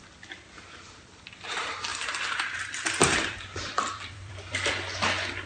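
Nunchaku being swung and handled: a run of swishes and light clacks, with a sharp knock a little over two and a half seconds in.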